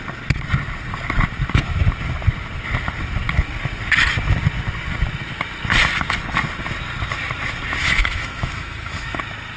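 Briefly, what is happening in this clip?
Motor scooter ridden slowly over rough paving, heard through a camera mounted on it: a low engine and road rumble with many knocks and rattles.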